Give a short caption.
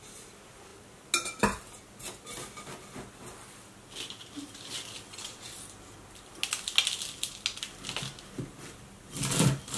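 Hands scooping and pressing potting soil into a small terracotta pot, with soft rustling of soil and leaves. Now and then the pots clink and knock against each other and the table.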